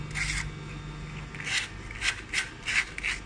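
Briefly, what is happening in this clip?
Sandpaper rubbed back and forth along the edges of a machined aluminium block to take off burrs: quick repeated scratchy strokes in runs, with short pauses between them.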